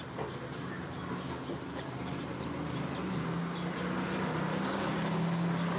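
A motor vehicle engine passing by, its low hum growing louder to a peak about five seconds in and then easing off, with a few faint clicks of small plastic parts being handled.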